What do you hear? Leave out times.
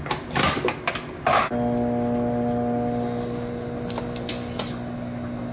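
Kitchen utensils and ingredient containers clicking and knocking while dry ingredients for tortilla dough are measured out by hand.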